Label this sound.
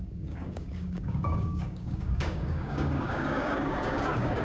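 elevator door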